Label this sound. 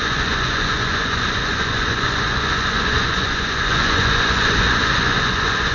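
water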